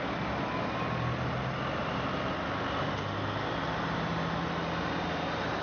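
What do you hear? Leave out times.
Peterbilt 379 semi trucks' diesel engines running at low speed, a steady low hum that shifts in pitch as they move.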